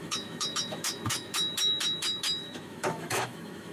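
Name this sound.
power tool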